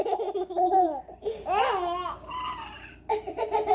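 A baby and a toddler laughing together in loud, giggly bursts, with a high squealing laugh about two seconds in.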